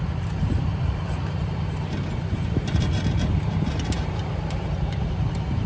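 Steady low rumble of an idling bucket-truck engine. A few faint light clicks come midway as an LED corn bulb is screwed into its mogul-base socket.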